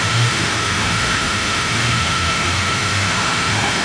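Tormach PCNC 770 CNC mill's spindle running as an end mill profiles an aluminum part: a steady whine with a hiss over it. A tone slides downward in pitch over the last couple of seconds.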